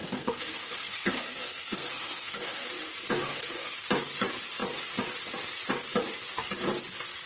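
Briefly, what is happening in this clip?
Scallion pieces sizzling in hot oil in a nonstick frying pan.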